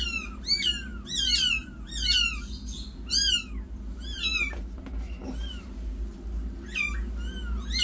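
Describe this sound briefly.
Newborn kittens crying in short, high, thin mews, one after another.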